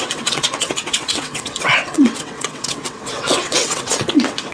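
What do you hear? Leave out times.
Two people eating buckwheat noodles and a roast chicken leg: wet chewing and lip-smacking made of many small clicks, with a few short low murmurs.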